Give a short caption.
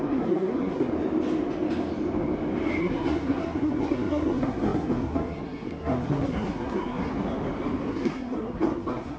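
Vintage Moscow Metro train running through a tunnel, heard from inside the car: a steady roar with a motor hum that slowly falls in pitch, and the clatter of wheels over rail joints. The falling hum fits the train slowing as it nears a station.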